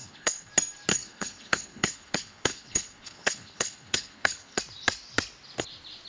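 Tent pegs being hammered into gravel ground: a steady run of sharp strikes, about three a second, that stops near the end.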